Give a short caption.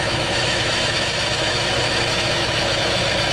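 Benchtop bandsaw running and cutting aluminium sheet parts: a steady motor and blade hum with a harsher rasping hiss in stretches as the metal is fed through the blade.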